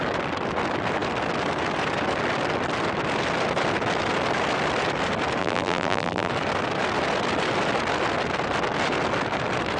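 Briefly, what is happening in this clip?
Steady rush of wind and road noise from a Smart Roadster driving along with its roof off, the wind buffeting the microphone.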